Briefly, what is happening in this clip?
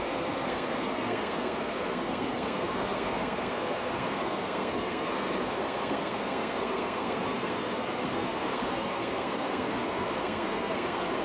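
Shallow rocky stream flowing, a steady even hiss of running water.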